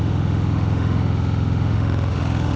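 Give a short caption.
Harley-Davidson Sport Glide's V-twin engine and exhaust running under way.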